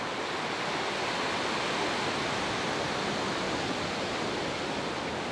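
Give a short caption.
Steady rushing water noise as a bicycle rides through the shallow, foamy wash of surf on wet sand.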